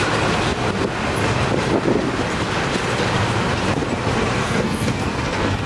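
Double-stack intermodal container cars of a CSX freight train rolling past at close range: a steady rumble of steel wheels on the rails, with scattered faint clicks.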